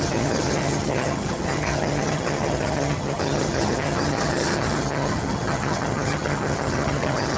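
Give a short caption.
Freight cars, tank cars and covered hoppers, rolling over a steel-girder trestle bridge, heard from just beneath the deck: a loud, steady clatter of wheels over the rail joints.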